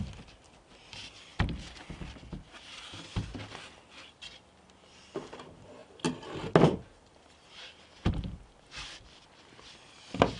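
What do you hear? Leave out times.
Irregular wooden knocks and thuds as a plywood panel is handled and fitted into a wooden wall opening, wood bumping on wood, some blows sharper than others.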